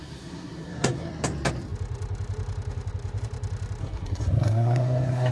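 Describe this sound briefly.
A vehicle engine runs with a fast, even pulse.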